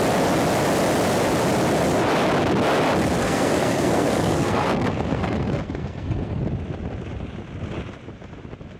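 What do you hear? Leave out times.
Loud, steady freefall wind rushing over a helmet-mounted camera's microphone.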